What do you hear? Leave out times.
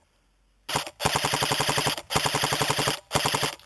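Airsoft gun firing on full auto.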